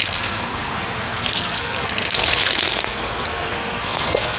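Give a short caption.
A dog pawing and stepping in the shallow water of an inflatable kiddie pool, making irregular splashes and sloshes, sometimes several in quick succession.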